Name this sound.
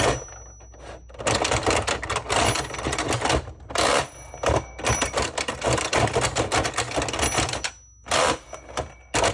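toy typewriter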